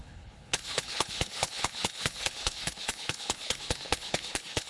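Suppressed AR-style rifle firing rapidly, with its silencer threaded on over the muzzle brake: a long string of evenly spaced shots, about five a second, starting under a second in.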